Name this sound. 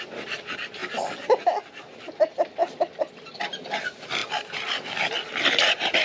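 dog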